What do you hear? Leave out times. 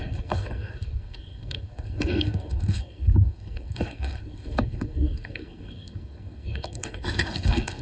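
Fluffy slime being stretched and squished by hand close to the microphone, giving scattered crackles and pops.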